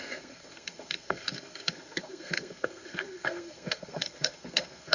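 A run of light, sharp ticks, about four a second and not quite even.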